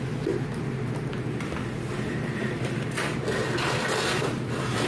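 Small wooden chair knocking and scraping on a wooden floor as a toddler pushes and climbs on it: a knock about half a second in, then another knock about three seconds in followed by a longer scrape.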